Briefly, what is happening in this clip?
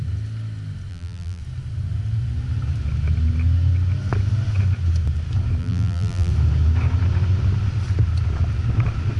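Honda Fit's 1.5-litre four-cylinder engine through a Buddy Club titanium axle-back exhaust, heard from inside the cabin while driving: a low drone whose pitch climbs several times as the car pulls through the gears. A few sharp clicks sound over it.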